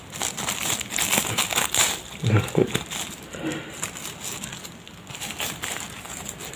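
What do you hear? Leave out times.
Thin plastic packet being torn and crumpled open by hand: a dense run of crinkles and crackles.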